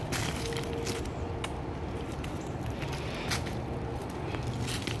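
Scattered crunches and clicks of shoes shifting on loose railroad-ballast gravel, a few sharp ones standing out against a quiet background.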